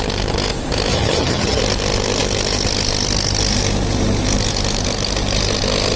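Plasma jet module running with a steady sputtering hiss and hum, fed by its small internal air pump, which is what makes the plasma sputter. There is one very brief break about half a second in.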